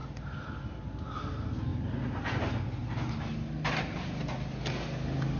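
Steady low engine hum, with a few brief knocks or scrapes about two, three and a half and four and a half seconds in.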